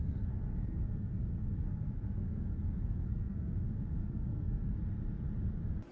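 Airliner cabin noise in flight: a steady, loud low rumble of engines and rushing air with a faint steady whine above it. It cuts off sharply near the end to much quieter room sound.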